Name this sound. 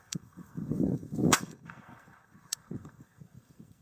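crack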